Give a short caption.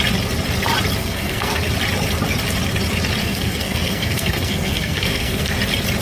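Knife slicing a red bell pepper on a wooden cutting board.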